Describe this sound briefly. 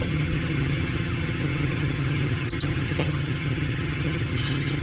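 Microwave oven running with a steady mains hum while a full butane lighter inside it fails.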